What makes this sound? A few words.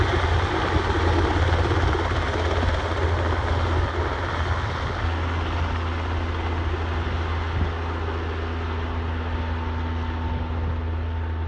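helicopter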